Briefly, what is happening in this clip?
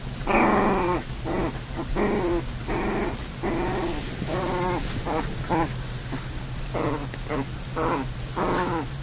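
Puppies growling at each other while play-fighting.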